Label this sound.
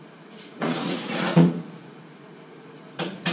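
kitchen clatter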